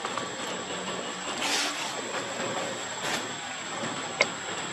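Steady outdoor hiss with a thin, constant high whine. Two brief rustles of dry leaves come about a second and a half apart, and there is a single sharp tick near the end.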